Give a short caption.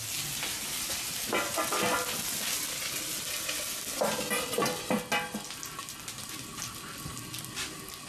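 Potato pieces sizzling on a hot steel fire-plate griddle, with a steady frying hiss. Several knocks as food and stainless-steel cloches are set down on the plate.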